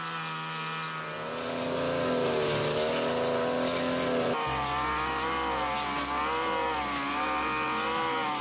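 Backpack brush cutter's 42cc two-stroke engine running at high revs while its metal blade cuts through thick, long grass. The engine speeds up and gets louder about one and a half seconds in. The sound changes abruptly about halfway through, then runs on steadily with a slightly wavering pitch.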